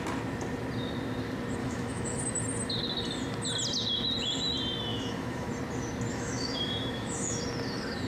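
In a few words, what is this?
bird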